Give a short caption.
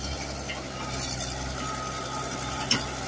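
Caterpillar D6D bulldozer's diesel engine running steadily as the dozer pushes wet clay.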